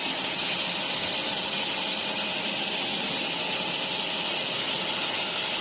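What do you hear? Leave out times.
Plastic injection moulding machine running: a loud, steady, even mechanical noise with a faint high whine, unchanged throughout.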